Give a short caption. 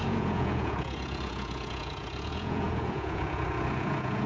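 Sonalika tractor's diesel engine running hard, the revs rising and falling several times as it labours to pull the tractor out of deep mud.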